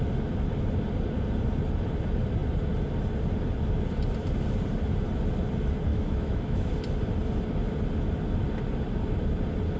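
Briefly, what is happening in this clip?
Steady low rumble of a vehicle in motion.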